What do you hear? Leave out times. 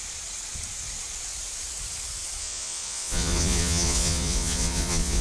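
A steady hiss of rain.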